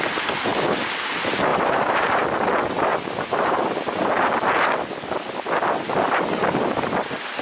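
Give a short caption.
Heavy wind-driven rain in a storm, coming in gusts that rise and fall, with wind buffeting the microphone.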